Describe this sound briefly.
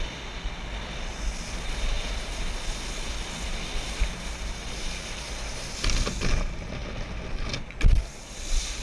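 Wind buffeting an action camera's microphone and water spray hissing off a wakeboard as the rider is towed along, a steady rushing noise with low rumble.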